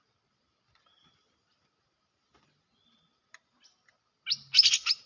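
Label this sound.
bulbul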